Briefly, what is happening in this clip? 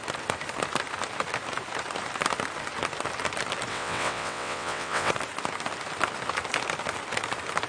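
Rain falling steadily on an umbrella canopy: an even hiss of many drops, with lots of sharper single drop hits.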